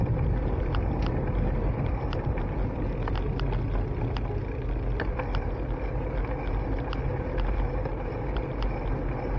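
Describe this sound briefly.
Wind rushing over the microphone of a handlebar-mounted action camera on a moving mountain bike, with light ticks and rattles.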